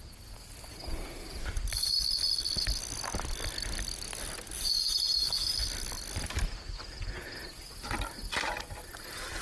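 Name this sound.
fishing reel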